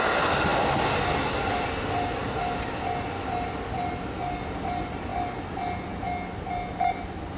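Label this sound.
level crossing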